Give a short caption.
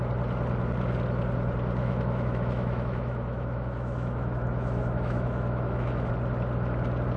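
Car ferry's diesel machinery running steadily while moored at the berth: a constant low hum with a few faint ticks.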